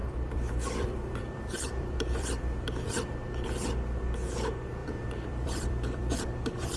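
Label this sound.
file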